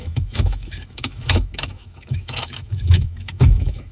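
Plastic phone-mount parts being handled: knocks and clicks as the MagSafe base is worked off the ball joint of the dashboard mount, with one sharp snap about three and a half seconds in as it pops free.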